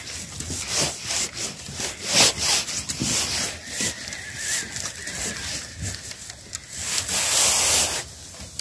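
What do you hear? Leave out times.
Footsteps and scuffing on a wooden footbridge and path during a walk, with irregular rubbing and tearing-like noises.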